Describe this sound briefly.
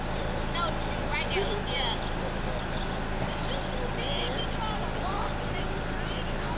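Steady low hum of idling vehicles.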